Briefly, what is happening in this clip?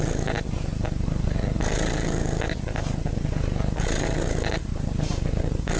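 Domestic cat purring.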